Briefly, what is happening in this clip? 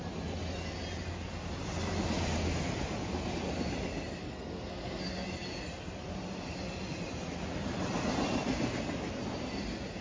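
Freight train of autorack cars rolling past at close range.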